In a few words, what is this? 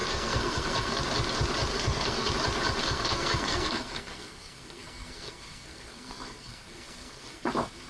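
sewing machine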